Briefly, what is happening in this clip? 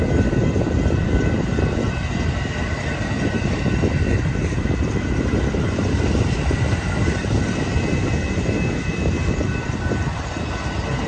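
Amtrak Superliner bilevel passenger cars rolling past, a steady rumble of steel wheels on the rails, with a few faint steady high-pitched tones over it.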